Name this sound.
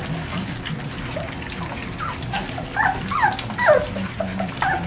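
puppy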